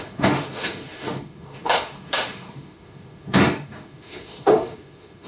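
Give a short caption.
Kitchen wall cupboard door opened and shut amid the knocks and clatter of things being handled.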